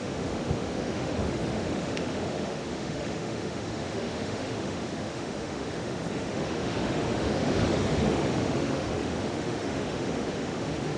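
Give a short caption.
Sea surf on a sandy beach with wind on the microphone.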